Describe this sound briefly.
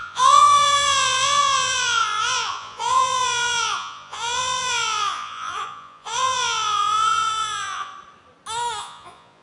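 Performance soundtrack.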